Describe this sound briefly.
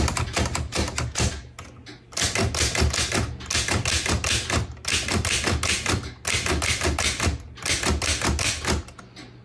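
Remington manual typewriter being typed on: bursts of sharp key strikes and typebar clacks.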